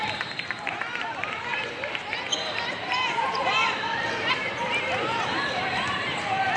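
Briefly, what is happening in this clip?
Basketball being dribbled on an indoor court, with sneakers squeaking in short chirps as players run, over background chatter of players and spectators.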